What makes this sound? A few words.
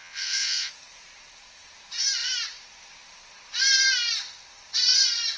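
animal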